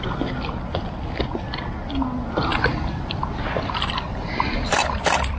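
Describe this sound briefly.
Standard poodles wading and splashing in shallow lake water.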